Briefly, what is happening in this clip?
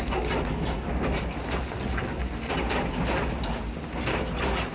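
Caterpillar 320D hydraulic excavator's six-cylinder diesel engine running under load while digging, with frequent clanks and knocks of the steel bucket against rock and soil.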